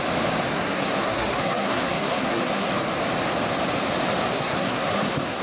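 Whitewater of a fast river's standing surf wave rushing steadily, one continuous dense noise.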